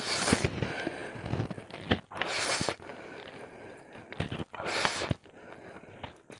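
A person slurping instant noodles off a fork in three long draws, a couple of seconds apart, with chewing between them.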